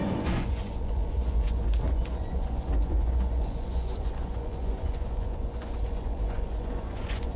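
Low steady rumble of a train coach, with scattered light clicks and rattles.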